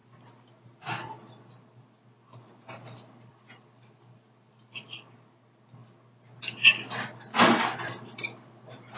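Metal knife and fork clicking and scraping on a plate as steak is cut: scattered light ticks, then a few louder scraping strokes near the end.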